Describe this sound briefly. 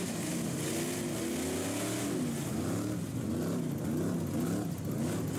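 Engines of lifted mud trucks revving hard in a deep mud pit, rising and falling in pitch again and again as more than one engine is run up at once. Spinning tyres throw mud and water, a constant splashing hiss under the engines.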